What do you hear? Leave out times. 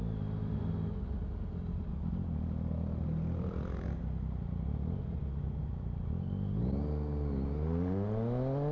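Yamaha Tracer 900 GT's inline three-cylinder engine pulling away from low speed, its note rising through several quick upshifts.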